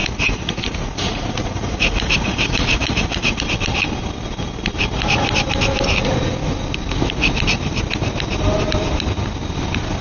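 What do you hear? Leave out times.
An old hacksaw blade scraping between the copper commutator segments of a starter motor armature, in repeated runs of quick scratching strokes with short pauses. It is clearing carbon brush debris out of the gaps between the segments.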